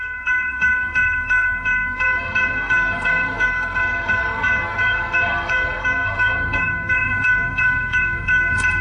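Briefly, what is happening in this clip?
An approaching diesel locomotive. A bell rings in a rapid, even rhythm throughout, and the engine's rumble grows louder as it nears.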